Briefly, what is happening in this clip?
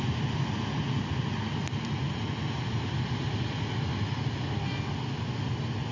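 Wind buffeting the microphone in an open field: a steady, fluttering low rumble.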